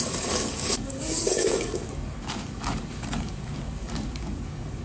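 Dry instant noodle blocks sliding from a bowl into a pot of boiling water, with the water bubbling and hissing and a louder splash about one and a half seconds in. After that it is quieter, with a few light knocks.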